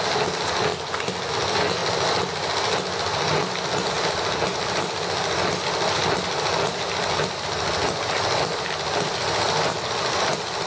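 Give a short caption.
Dremel rotary tool running steadily at high speed, its motor whining, with irregular scraping as a grinding stone deburrs the inside of a small metal pipe.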